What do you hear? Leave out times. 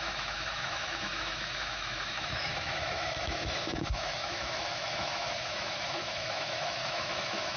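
Glass electric kettle heating water from melted ice, not yet at a rolling boil: a faint, steady hiss and sizzle.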